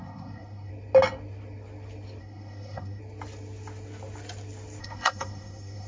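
A fork pushing cubes of butter around a non-stick frying pan as they melt, with a faint sizzle and a sharp metal click of the fork on the pan about five seconds in. There is a louder knock about a second in and a few light ticks, over a low steady hum.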